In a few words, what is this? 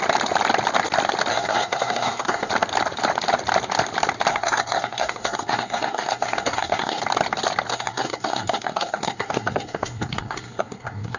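applause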